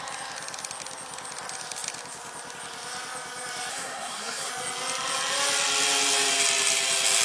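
Radio-controlled model airplane's motor running as it flies past, its pitch wavering and growing louder from about halfway as it closes in.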